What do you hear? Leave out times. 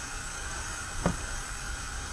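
Scattered knocks and clicks of a landing net and caught fish being handled in an inflatable PVC boat, over a steady background hiss and low hum.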